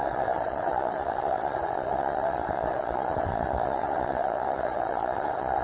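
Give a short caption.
Steady low bubbling of water, with a few soft splashes as a hand stirs shallow water.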